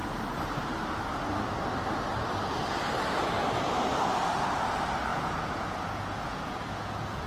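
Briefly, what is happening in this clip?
Road traffic: cars and pickup trucks driving past close by, with a steady hiss of tyres and engines.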